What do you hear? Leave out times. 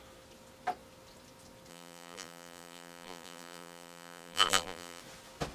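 Spatula clicking and scraping against a frying pan while a skillet meal is stirred, in irregular sharp taps and knocks.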